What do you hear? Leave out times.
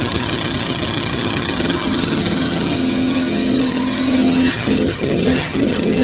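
KTM 300 XC two-stroke enduro engine revving hard under load on a steep climb, the revs rising and falling again and again as the rear wheel hunts for traction.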